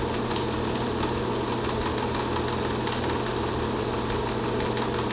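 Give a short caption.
Film projector running steadily: a continuous mechanical whir and hum, with a few faint ticks.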